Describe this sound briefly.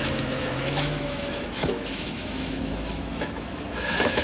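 Hands working a heat-shield sleeve and the diesel heater's exhaust pipe under a van: rubbing and rustling, with three sharp clicks spread through.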